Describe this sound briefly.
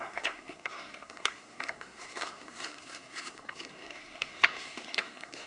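A sheet of origami paper being folded and creased by hand on a tabletop. It crinkles irregularly, with sharp crackles as the folds are pressed flat.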